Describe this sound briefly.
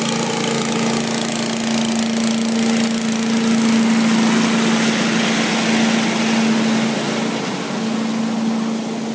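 Gas-powered leaf blower running at a steady full speed, a constant engine hum with a strong rush of air, blowing leaves off the track.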